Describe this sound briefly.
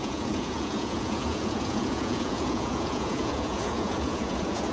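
A G scale model freight train running with its locomotive sound unit switched off: a steady mechanical whir of motor and gears, with wheels rolling on the rails.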